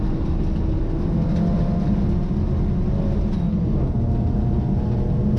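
Rally car engine running hard at speed, heard from inside the stripped, caged cabin over the rumble of tyres on gravel. The pitch rises a little in places with the throttle.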